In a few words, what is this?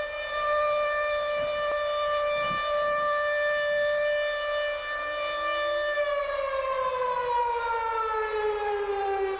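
siren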